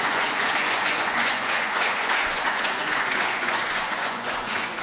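Audience applauding steadily, a dense mass of hand claps that eases off slightly near the end.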